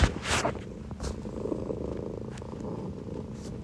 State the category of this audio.
Soundscapes > Other